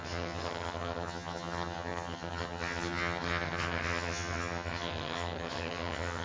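Table tennis rally: the ball clicking sharply off the rackets and the table in quick succession, with ball clicks from neighbouring tables among the hall's general noise.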